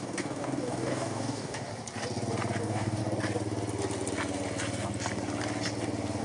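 An engine running steadily, dipping briefly about two seconds in and then running a little louder, with scattered light clicks over it.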